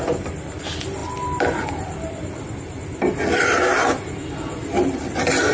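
Metal ladle stirring thick lentil dal in a kadai, scraping and rubbing against the pan in rough rasping strokes, with a sharp knock about one and a half seconds in.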